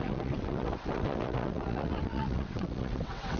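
Wind buffeting the camera's microphone: a loud, steady rumble, with a brief lull about half a second in.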